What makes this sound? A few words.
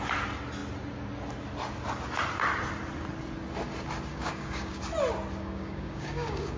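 knife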